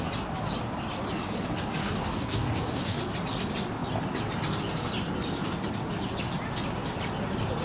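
Small birds chirping and twittering in short, frequent calls over a steady outdoor background, with one brief louder low sound about seven and a half seconds in.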